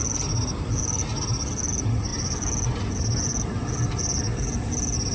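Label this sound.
insect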